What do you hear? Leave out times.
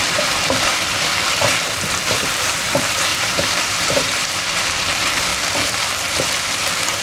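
Long beans, chilli and onion sizzling steadily as they stir-fry in a wok, with scattered light taps and scrapes of a spatula stirring them against the pan.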